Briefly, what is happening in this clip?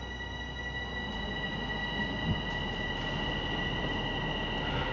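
TTC Line 4 Sheppard subway train pulling out of the station: a steady high-pitched whine over rumbling wheel noise that slowly grows louder.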